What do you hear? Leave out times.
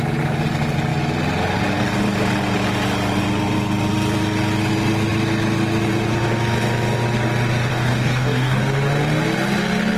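CGS Hawk ultralight's engine and pusher propeller running as the plane taxis.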